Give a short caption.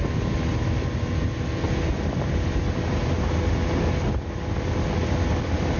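A small river boat's motor running steadily at cruising speed, a constant engine drone with wind buffeting the microphone.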